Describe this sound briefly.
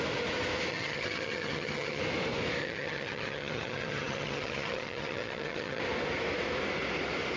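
Electric go-karts racing on an indoor track: a steady hum of motors and tyres, with faint high motor whines rising and falling as karts pass.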